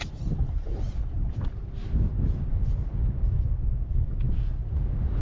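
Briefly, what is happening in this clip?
Strong wind buffeting the microphone, a loud, steady low rumble.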